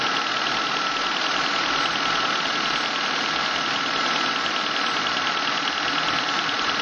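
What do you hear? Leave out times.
1997 Honda Civic EX's four-cylinder engine idling steadily, heard close up in the engine bay, still warming up after a cold start from overnight. A thin steady whine runs over it.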